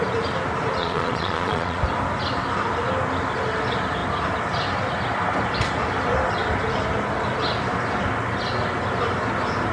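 Birds chirping in short, scattered calls every second or so over a steady background hum, with a single sharp click about five and a half seconds in.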